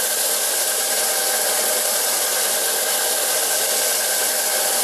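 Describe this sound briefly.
RYOBI BDS-1000 belt-disc sander running.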